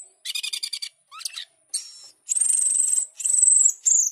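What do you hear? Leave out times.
Asian glossy starling (cucak keling) singing in spurts: fast buzzy trills, high whistled notes and short chirps.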